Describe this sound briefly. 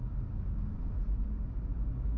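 Steady low rumble of a car driving on an unpaved dirt road, heard from inside the cabin.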